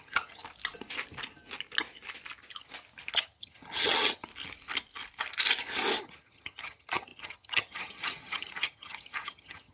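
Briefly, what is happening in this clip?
Close-up chewing and crunching of spicy whelk and cucumber noodle salad, with many short wet mouth clicks.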